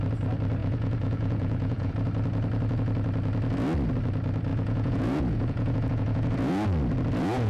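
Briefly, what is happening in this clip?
Benelli Tornado Naked Tre 1130's three-cylinder engine idling and being revved through its under-seat exhaust.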